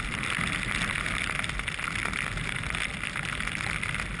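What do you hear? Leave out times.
Skis hissing steadily through deep powder snow during a descent.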